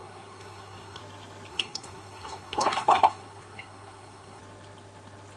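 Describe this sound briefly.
Cat lapping water from a pet drinking fountain's bowl: a few scattered small wet laps.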